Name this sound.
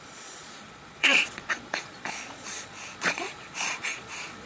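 baby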